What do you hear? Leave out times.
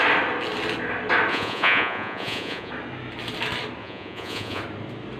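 Electric arc welding as a barrel bolt is tacked onto a steel gate.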